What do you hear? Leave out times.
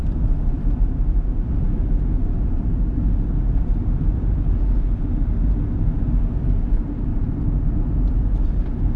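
In-cabin road and engine noise of a 2010 Chevrolet Captiva's 2.0 VCDi four-cylinder turbodiesel under way, a steady low rumble of engine and tyres.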